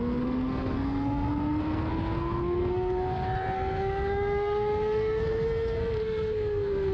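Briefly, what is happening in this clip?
Racing motorcycle engine heard from onboard at speed, over steady wind rush.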